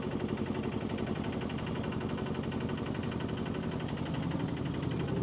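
Tractor engine running steadily under load as it climbs a steep dirt road, with an even, rapid beat.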